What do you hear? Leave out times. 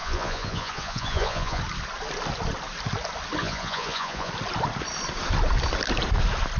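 Wind gusting on the microphone, in low rumbles, over the steady rush of a fast-flowing river.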